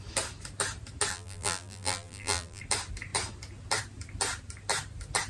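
Hand-pump fine-mist spray bottle of water squirted repeatedly onto hair to wet it: a short, faint hiss about twice a second.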